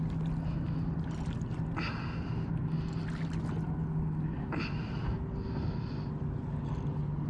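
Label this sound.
fish flopping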